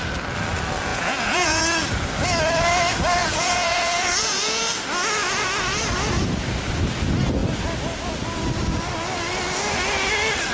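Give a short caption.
Nitro RC buggy's small two-stroke glow engine revving up and down as it is driven, its pitch rising and falling over and over.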